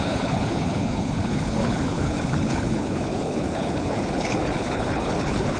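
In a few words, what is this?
ocean surf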